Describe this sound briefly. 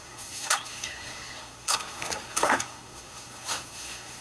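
T12 fluorescent tubes being twisted out of their sockets and handled.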